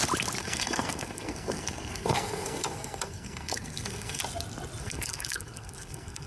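Water splashing and dripping in a string of small, sharp splashes as a common carp is slid out of a wet retaining sling back into the water. The splashes thin out about five and a half seconds in.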